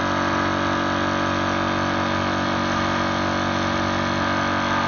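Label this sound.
air compressor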